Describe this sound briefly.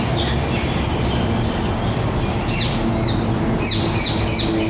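Small birds chirping.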